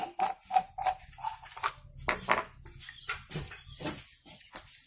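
Hard plastic parts of a 1-inch PVC foot valve clicking and scraping in the hands as it is taken apart, in an irregular run of small clicks with a few louder knocks near the middle.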